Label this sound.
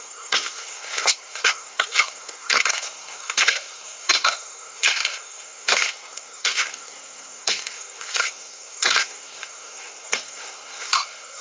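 chopping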